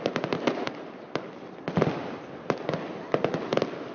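Fireworks display going off: aerial shells and low-level effects firing in quick succession, a dense run of sharp bangs and crackling reports, with the loudest bang about two seconds in.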